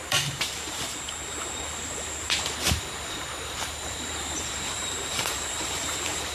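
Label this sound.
wood knocking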